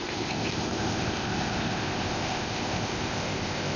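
A light knock at the start, then a steady low hiss with a faint hum: a pot of chicken mince with chopped vegetables cooking over a gas burner.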